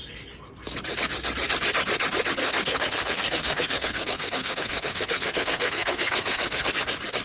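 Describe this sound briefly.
Hand-held nail file rasping back and forth across a false nail.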